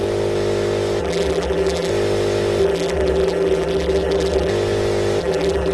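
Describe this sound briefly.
Motor of the spray-painting equipment running with a loud, steady hum that does not change.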